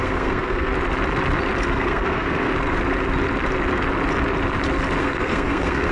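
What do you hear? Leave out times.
Techlife X7S electric scooter riding along a path: steady rumble of the tyres on the surface mixed with wind noise, with a faint steady whine.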